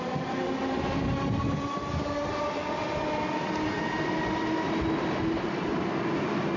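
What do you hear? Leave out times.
Class 313 electric multiple unit pulling away and accelerating, its traction motors giving a whine that rises steadily in pitch.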